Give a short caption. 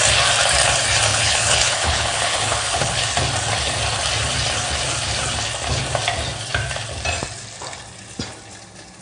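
Hot oil sizzling in a clay pot as curry leaves, dried red chillies and mustard seeds fry for a tempering, with a steel ladle stirring. Light ticking first.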